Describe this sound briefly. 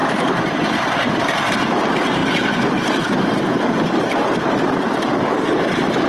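Diesel locomotive running as it moves along the track and away: a steady engine noise.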